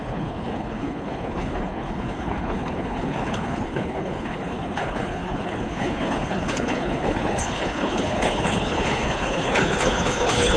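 R188 subway train on elevated track pulling into the station, its running noise growing louder as it approaches, with clicks of the wheels over rail joints in the second half. Near the end a high tone slowly falls in pitch as the train slows.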